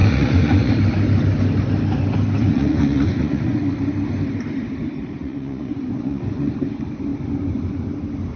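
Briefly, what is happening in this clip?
Diesel locomotives passing close at low speed.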